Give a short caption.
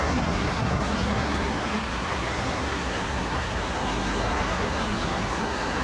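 Steady rush of a creek running high.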